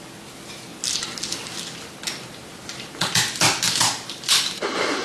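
Plastic bubble-wrap packing bag crinkling and crackling as a circuit board is taken out of it. The crackles are scattered at first, grow busier and louder about three seconds in, and end in a short rustle.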